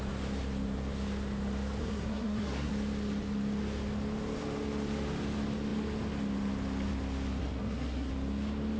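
Jet ski engine running steadily at speed across open water, its note shifting slightly up and down a few times, with water rushing and wind on the microphone.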